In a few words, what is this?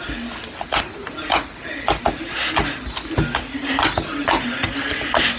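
slime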